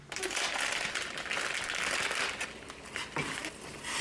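Crinkling plastic instant-noodle packaging and the crunch of the dry ramen block being handled. It is a dense run of crackles for about two seconds, then lighter.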